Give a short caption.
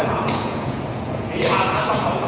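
Jianzi shuttlecock kicked back and forth: repeated sharp taps at uneven intervals, echoing in a large tiled covered space, over people talking and calling out.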